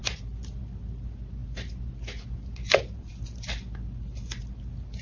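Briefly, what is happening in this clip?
Kitchen scissors snipping raw chicken drumstick meat away from the bone: a scattering of faint short snips and clicks.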